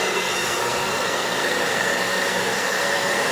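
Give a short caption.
Hair dryer running steadily on its low, no-heat setting, blowing wet acrylic pour paint across a small canvas.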